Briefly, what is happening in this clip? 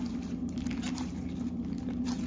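Clear slime with makeup mixed in, stretched, squeezed and kneaded by hand.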